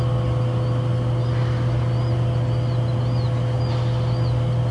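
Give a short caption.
Steady low machinery hum with several fixed tones above it, unchanging throughout, with faint high bird chirps scattered over it.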